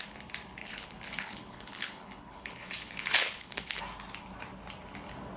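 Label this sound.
foil pouch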